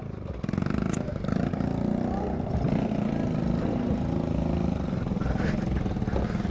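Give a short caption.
Small 49cc Shineray scooter engine with a straight pipe and no muffler, running loud and steady under way.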